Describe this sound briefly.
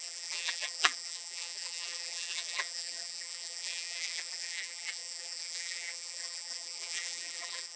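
Steady high-pitched insect chorus, with scattered clicks and knocks over the first two-thirds.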